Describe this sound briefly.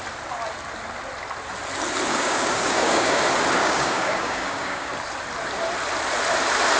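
Small sea waves washing onto a pebble beach.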